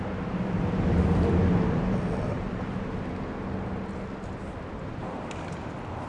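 Steady traffic rumble that swells as a vehicle passes about a second in, then eases off. Near the end there are a few short hisses from an aerosol spray-paint can.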